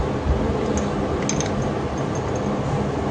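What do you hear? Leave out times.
Light, irregular metallic clicks and taps from a clutch master cylinder and its line fitting being handled and threaded in by hand, over a steady low hum.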